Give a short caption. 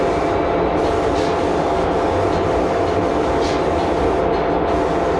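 Spray-finishing equipment running steadily, a loud constant drone with a steady hum tone and a few faint short hisses: the spray booth's exhaust fan and the air pump that feeds the spray gun during conversion varnish spraying.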